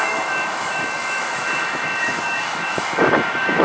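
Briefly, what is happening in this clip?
Nathan K5LA five-chime air horn on a Norfolk Southern freight locomotive, sounding as the train approaches a grade crossing.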